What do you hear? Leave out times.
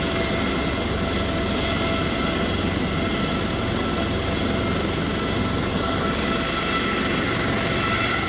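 Medical helicopter taking off and climbing away, its turbine engine and rotor at full power: loud rotor noise with a steady high whine.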